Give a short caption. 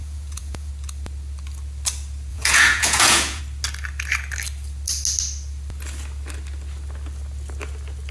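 Hands handling small plastic and ceramic novelty containers.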